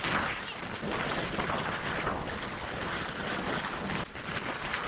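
Steady rushing noise of wind over the microphone and Head skis scraping across packed, tracked snow during a fast downhill run, easing briefly a little past four seconds in.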